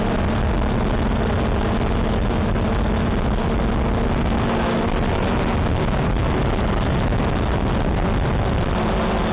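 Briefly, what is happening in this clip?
Quadcopter drone's motors and propellers buzzing loudly and steadily, heard through its own onboard camera's microphone.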